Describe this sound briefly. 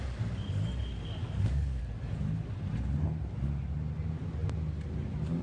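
Classic Japanese cars' loud aftermarket exhausts rumbling steadily at low revs, a Datsun 510 Bluebird pulling past close by with others running behind it.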